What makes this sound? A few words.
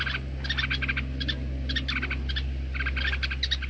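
bulbul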